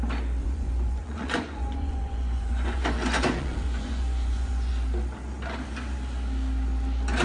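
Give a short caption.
Kobelco hydraulic excavator's diesel engine running steadily, with a faint whine that comes and goes, as its bucket tears into a bamboo clump.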